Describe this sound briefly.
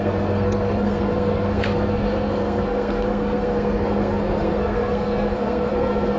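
Steady machine hum.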